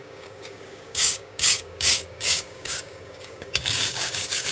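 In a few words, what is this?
wire brush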